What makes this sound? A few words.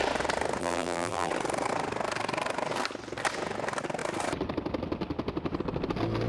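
skateboard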